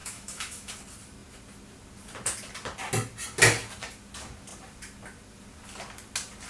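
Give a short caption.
Scattered light clicks and knocks of seasoning containers and lids being handled in a kitchen.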